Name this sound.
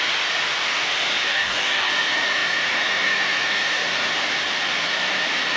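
hair styler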